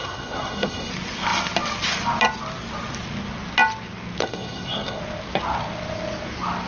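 Steel spoon stirring a giant egg omelette mixture in a wide steel plate, scraping and clinking against the metal. There are two sharp ringing clanks, about two and three and a half seconds in, over a faint sizzle of frying egg.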